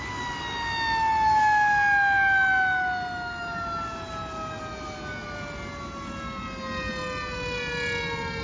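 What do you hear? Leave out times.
Fire engine siren wailing.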